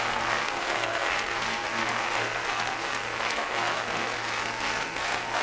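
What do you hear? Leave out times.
Concert audience applauding steadily, a dense mass of hand claps.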